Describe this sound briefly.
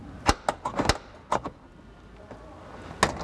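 2012 Subaru Outback plastic B-pillar trim panel being pried and pulled off.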